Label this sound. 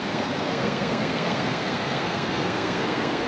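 river water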